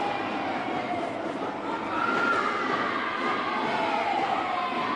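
Arena crowd of spectators shouting and calling out over one another during a pencak silat bout, swelling briefly about two seconds in.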